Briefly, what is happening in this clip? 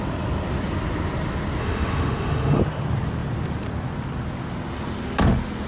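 Steady low rumble inside a 2016 GMC Acadia's cabin.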